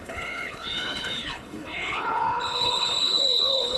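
Players and sideline shouting during an American football play, then, about two and a half seconds in, a referee's whistle blows one long steady blast, signalling the play dead.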